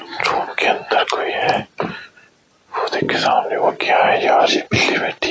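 A man whispering in two stretches of about two seconds each, with a short pause between them.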